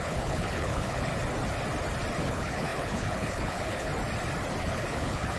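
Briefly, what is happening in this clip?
BM-21 Grad truck-mounted multiple rocket launchers ripple-firing a salvo: a loud, unbroken roar of rocket motors, the launches blending into one another with no single one standing out.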